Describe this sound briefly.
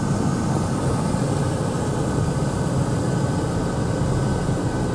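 Steady engine and road noise inside a car's cabin while driving on a snow-covered road.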